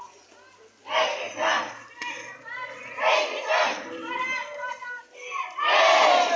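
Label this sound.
crowd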